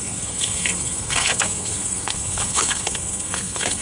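Scattered sharp clicks and light taps, about a dozen, the loudest nearly three seconds in, from a telescopic tegek fishing pole and its line being handled. A faint steady high hiss lies underneath.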